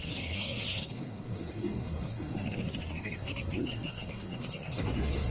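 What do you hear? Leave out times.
Insect chirping in pulsed trills.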